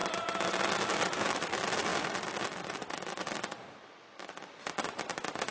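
Aerial fireworks crackling densely, a rapid mass of small pops, that thins out about three and a half seconds in, then two short last flurries of crackle before the display dies away.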